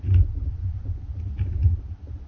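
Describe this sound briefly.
Small irregular metal clicks and taps of Penn International II 50T fishing reel parts and a spanner wrench being handled and fitted, over low handling bumps.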